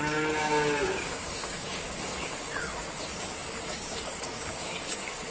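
A cow mooing once: one steady, even-pitched call of a little over a second, starting just after the start, over a faint background.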